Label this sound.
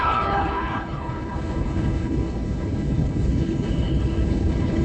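train horn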